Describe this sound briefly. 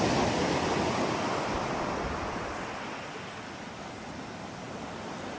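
Rushing sound of ocean surf that swells and fades several times, two of the swells setting in suddenly.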